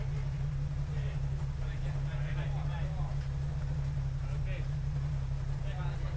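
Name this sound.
hum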